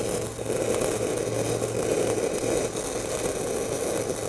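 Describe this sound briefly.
E6010 stick-welding arc on steel pipe, crackling steadily without a break as the bead is run. The rod is held in tight with a short arc length, the correct technique.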